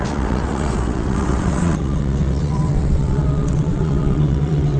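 City street traffic: a car driving past close by, its engine giving a steady low hum that dips slightly in pitch near the end, over the general rush of traffic.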